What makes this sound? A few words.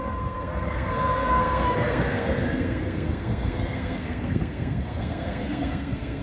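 train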